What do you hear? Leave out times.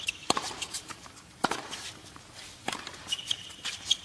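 Tennis rally on a hard court.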